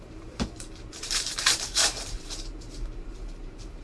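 Trading cards being handled: a sharp tap about half a second in, then a burst of rustling and light clicking as the cards in a stack slide across one another while being flipped through.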